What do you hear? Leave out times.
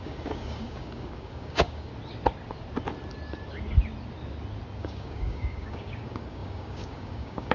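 Scattered light clicks and taps of a plastic food-storage container and its snap-on lid being handled and opened.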